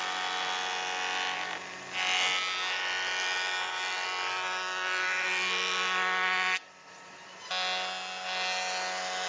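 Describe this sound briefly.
Jointer running with a steady hum while a weathered wooden railway sleeper is fed across its spinning cutterhead, the knives planing the rough old surface.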